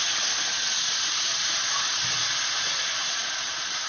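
Loud, steady sizzling hiss of water poured into a hot wok of frying pumpkin slices, with the water boiling off as steam on the hot oil. The hiss eases slightly toward the end.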